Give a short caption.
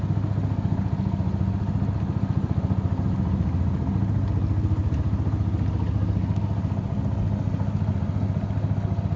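A small wooden river boat's engine running at a steady speed, with a low, even tone.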